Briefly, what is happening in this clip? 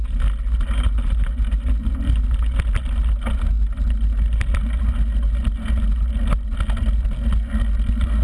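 Mountain bike riding fast down a gravel forest trail: a loud, steady wind rumble on the microphone, with tyre noise and frequent small knocks and rattles from the bike going over stones and roots.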